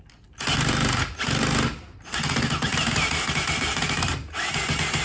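Cordless drill running into a sofa bed's base frame: two short bursts about a second in, then a longer steady run with a fast clicking rattle, briefly dipping near the end.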